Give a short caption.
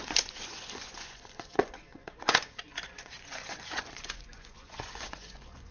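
Trading card pack wrappers and a cardboard card box being handled and opened by hand: irregular crinkling and crackling, with a few sharper snaps.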